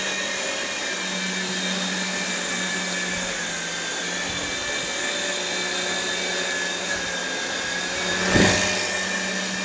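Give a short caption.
Mini 4-channel RC helicopter's small electric motors and rotors whining steadily in flight.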